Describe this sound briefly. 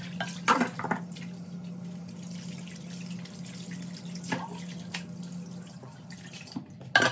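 Kitchen tap running into a stainless steel sink bowl while pieces of raw fish are rinsed by hand, with splashing and dripping.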